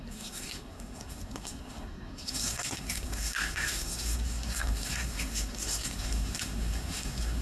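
Baked croissant with a crisp, flaky crust being torn apart by hand: a few faint crackles at first, then from about two and a half seconds in a dense run of crackling and flaking, with one sharp crack soon after.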